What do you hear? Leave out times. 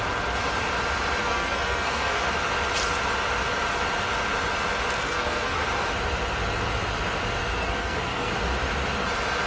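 Automatic ramen cooking machine running: a steady mechanical drone with a constant high whine, while ramen boils in a paper bowl on its hot plate.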